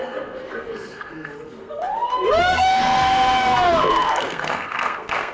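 Audience laughing and reacting. About one and a half seconds in, a loud, high, wailing cry rises, holds for about two seconds and falls away, and clapping follows near the end.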